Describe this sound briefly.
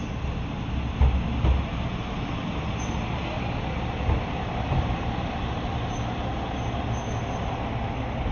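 Matsuura Railway MR-600 series diesel railcar running in slowly and coming to a stop: a steady low engine hum and wheels on rail.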